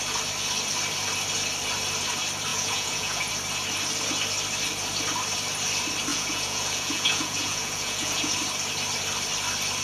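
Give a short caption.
Home aquarium running.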